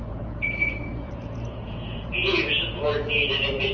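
Water trickling from a plastic jug onto seedling soil. A brief high beep sounds about half a second in, and a voice talks from about two seconds in.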